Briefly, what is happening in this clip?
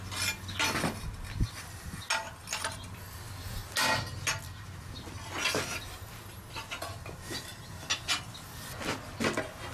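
Blacksmith's hand hammer striking a copper rivet set in a mild steel bar on the anvil: single sharp, ringing blows at irregular intervals.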